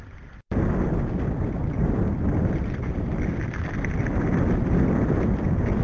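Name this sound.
bicycle ride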